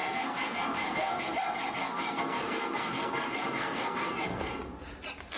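Hand hacksaw cutting through an old radiator pipe with fast, even back-and-forth strokes, using a dull blade with missing teeth. The sawing stops about four and a half seconds in.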